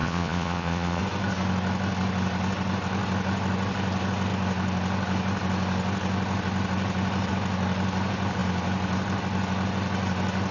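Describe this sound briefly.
1976 Honda CB400F Super Sport's air-cooled inline-four engine idling steadily just after being started.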